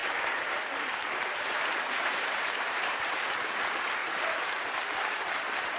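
Audience applause, starting suddenly and going on at an even level.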